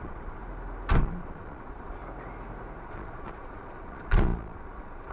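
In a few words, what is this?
car door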